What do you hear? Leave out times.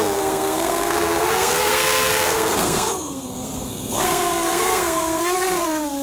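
Vortex 285 FPV racing quadcopter's brushless motors and propellers whining loudly, heard from the craft itself, the pitch constantly rising and falling with the throttle during acro flying.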